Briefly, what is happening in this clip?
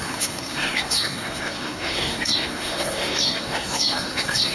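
Welsh Terrier and Airedale Terrier puppies play-fighting, making small whining and yipping sounds among many quick, high-pitched chirps.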